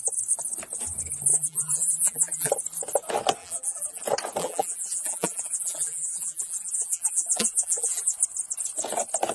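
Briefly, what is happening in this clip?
A brood of newly hatched chicks peeping without pause in a high, rapid chorus, with a few dull knocks from the plastic brooder box being handled.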